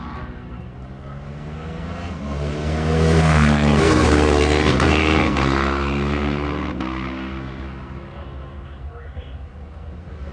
the steve henshaw gold cup 2022 ... lightweight and 650 twins qualifying ... dpa 4060s on t-bar on tripod to zoom h5 ...